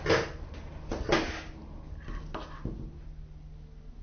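Small metal spatula scooping thick cream from a stainless steel bowl, a few short scrapes and light clinks of metal on metal.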